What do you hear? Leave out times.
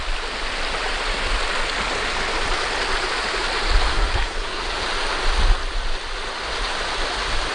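Mountain stream rushing: a steady, loud rush of water with no let-up.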